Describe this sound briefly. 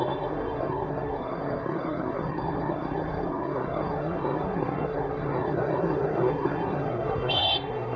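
Steady vehicle engine and road noise.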